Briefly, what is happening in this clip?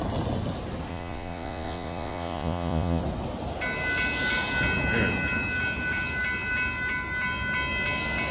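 Cars hiss past on the wet road.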